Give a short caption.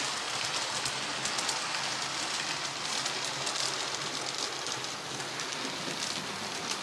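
Model railway train, a Castle class locomotive model hauling coaches, running round the layout: a steady, dense rattle of wheels on the track, full of fast fine clicks.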